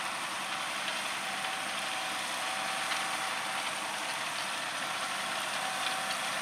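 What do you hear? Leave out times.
John Deere 6R 215 tractor's six-cylinder diesel engine working steadily under load while pulling a plough through stubble, growing gradually louder as it comes closer.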